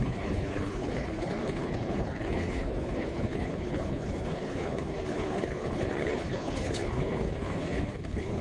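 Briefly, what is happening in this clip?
Small racing moped engine running hard, its pitch rising and falling again and again with the throttle, over a steady rush of noise.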